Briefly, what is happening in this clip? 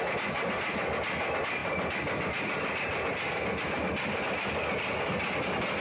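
A troupe of snare drums and a bass drum played together with sticks in a fast, dense, unbroken rhythm, loud throughout.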